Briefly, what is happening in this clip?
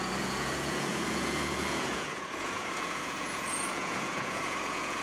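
A side-loading garbage truck's engine and hydraulics running throughout.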